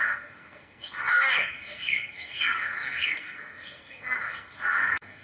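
Harsh bird calls, a crow-like caw repeated several times, some in quick succession, the loudest about one and a half seconds in.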